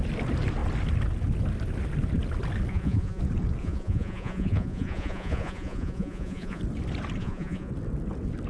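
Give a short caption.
Wind rumbling on the microphone, with water splashing and lapping against the hull of a Hobie Outback kayak under sail.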